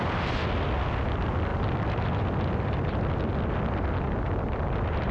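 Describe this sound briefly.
Wind buffeting a camera microphone during a tandem parachute descent under an open canopy: a steady loud rumble, with the hiss swelling and easing several times.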